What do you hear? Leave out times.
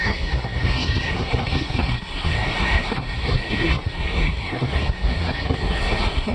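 Express train running at speed, heard from on board: a loud, steady rumble and rush of wheels on the rails.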